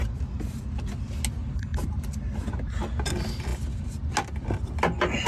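Scattered clicks and knocks from hand-working a rubber motor mount into its bracket on a gas Club Car golf cart, over a steady low rumble.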